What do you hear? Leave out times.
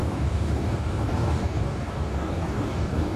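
Toei Asakusa Line 5300 series subway car running, heard from inside the car directly above its VVVF inverter.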